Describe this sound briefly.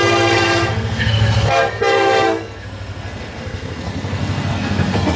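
Norfolk Southern freight train: the diesel locomotives' engine drone grows louder as they approach.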